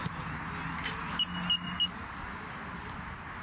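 Football passing drill: a few sharp ball kicks over a steady background hum and noise. About one and a half seconds in come three short, high beeps in quick succession.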